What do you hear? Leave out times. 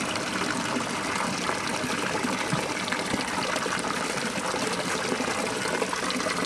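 Water running steadily from a spring fountain.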